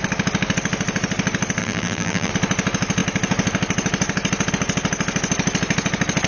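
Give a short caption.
Small motorboat engine running steadily at speed, a rapid even pulsing.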